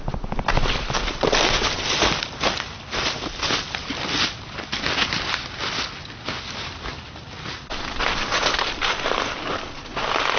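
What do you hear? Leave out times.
Footsteps crunching and rustling through dry fallen leaves and twigs.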